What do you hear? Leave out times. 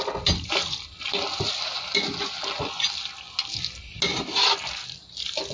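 Grated-carrot halwa with mawa being stirred in a pan: a spoon scraping and clicking against the pan in an irregular run of short strokes over a soft hiss.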